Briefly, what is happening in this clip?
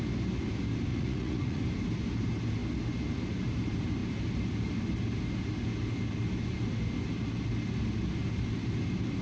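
Inside the cabin of a Boeing 777-300ER taxiing: a steady low rumble from its GE90-115B engines at low thrust, with a faint steady high tone.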